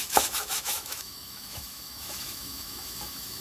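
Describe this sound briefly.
Vegetables being handled on a wooden cutting board: three clusters of sharp clicks and knocks over a steady faint hiss.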